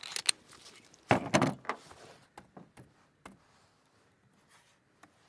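A burst of sharp clacks and rattles of handling gear, loudest at the very start and again about one and a half seconds in, then a few faint ticks.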